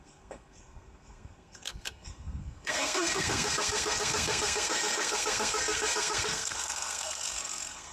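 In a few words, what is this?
car engine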